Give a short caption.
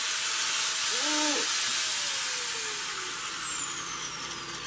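Angle grinder with a cutoff wheel cutting sheet steel.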